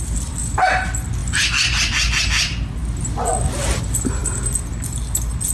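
A dog gives one sharp bark about half a second in, then a magpie chatters in a rapid rattling run for about a second. Another short, quieter call from the dog follows midway.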